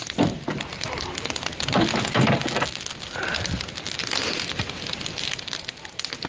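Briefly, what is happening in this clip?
Wood fire crackling in a steel oil-drum biochar burner while a tamper is pushed down into the burning sticks several times, crunching and breaking the charred wood so the coals fall to the bottom.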